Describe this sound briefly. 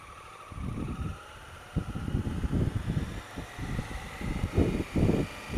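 Honda Africa Twin CRF1000L's parallel-twin engine pulling away from low speed, its pitch rising steadily.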